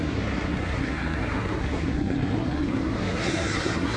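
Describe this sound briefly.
Motocross bike engine at racing speed, its pitch rising and dropping back again and again as the rider works the throttle and gears around the track.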